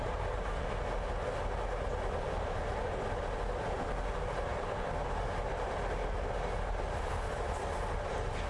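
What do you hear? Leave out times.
Passenger train carriage running at speed: a steady rumble of the wheels on the rails, with a few clicks over rail joints and points.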